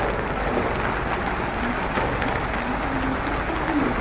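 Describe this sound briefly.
A steady, even hiss of background noise with faint scattered specks, rain-like in character.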